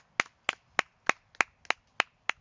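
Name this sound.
clapping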